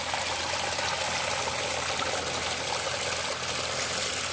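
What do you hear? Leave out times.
Water splashing steadily down a small rock waterfall into a garden pond.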